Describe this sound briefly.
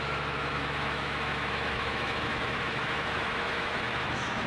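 A Mini car's engine and road noise heard from inside the cabin, with a steady low engine drone under the load of a long uphill climb.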